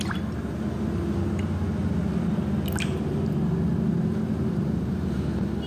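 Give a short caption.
A straw drawn out of a glass of thick mango drink.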